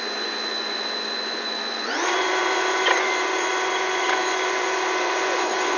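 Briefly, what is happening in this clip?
Truck-mounted 42-metre concrete pump's engine and boom hydraulics running while the boom sections move, played back fast-forwarded: a high whine of steady tones with pitches gliding up and down.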